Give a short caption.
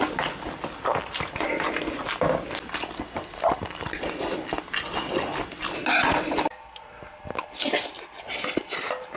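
Close-up eating sounds: chewing and slurping mouthfuls of stir-fried rice and ramen, with a wooden spoon clinking and scraping in a stainless steel bowl.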